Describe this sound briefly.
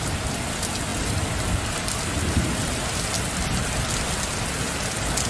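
Steady rain falling, an even hiss with no pauses.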